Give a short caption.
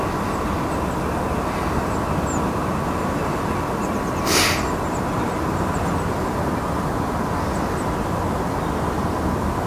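Steady outdoor background rumble, typical of distant city traffic.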